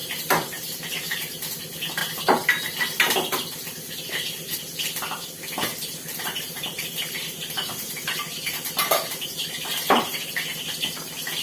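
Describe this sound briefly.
Steel kitchen utensils and containers clinking and knocking as they are handled, in scattered knocks throughout, over a steady hiss.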